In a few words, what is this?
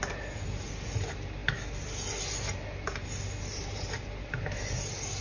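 whetstone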